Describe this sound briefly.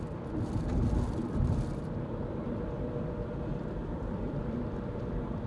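Car driving on a road: steady engine and tyre rumble.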